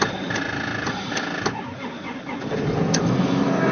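A repeating high chime with a few clicks, then from about three seconds in the starter cranking the van's engine, getting louder. It is a cold start at about −33 °C with the block heater left unplugged, and the engine catches just after.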